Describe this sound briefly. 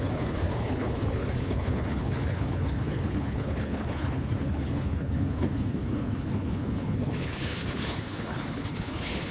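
Diesel-electric freight locomotives passing close by with their engines running, a steady low hum.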